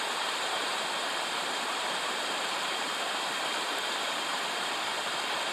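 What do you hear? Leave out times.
A fast-flowing hill stream rushing and splashing over rocks and small cascades.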